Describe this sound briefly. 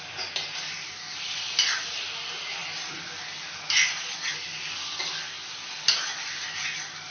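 Marinated chicken sizzling in hot oil in a kadai, while a metal spatula scrapes and knocks against the pan as it is stirred.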